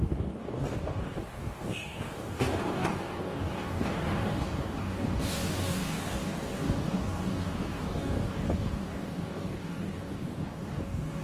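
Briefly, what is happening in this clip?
Excavator diesel engines running with a steady low drone, with repeated irregular knocks and clatter from the machines at work.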